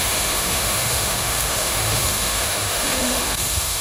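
Diced chicken frying in a pan in its sauce, a steady sizzle.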